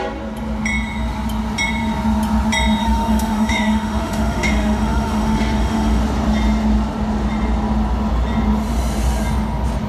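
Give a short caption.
Freight train cars rolling past close by, a steady rumble and rattle of boxcars and hopper cars on the rails.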